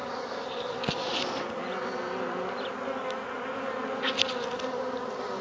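A cluster of honeybees on the ground buzzing steadily, a low wavering hum, with a few brief high ticks along the way. The bees are huddled together while under attack by ants.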